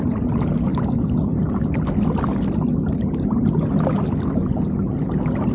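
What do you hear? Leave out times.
Kayak paddle strokes: the blades dip and splash, water drips and trickles off them, and water laps against the hull of a plastic Tucktec folding kayak, with irregular small splashes over a steady low hum.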